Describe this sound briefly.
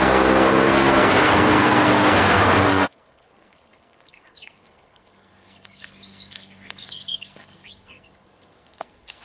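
Loud roar of a subway train in an underground station.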